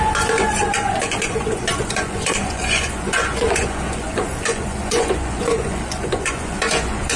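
A steel spoon stirring diced pumpkin in a metal pot, clinking and scraping against the pot two or three times a second, over a soft sizzle of frying.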